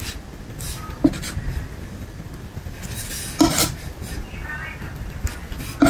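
Metal offset spatula scraping across cake frosting in a few short, faint strokes, the loudest near the end.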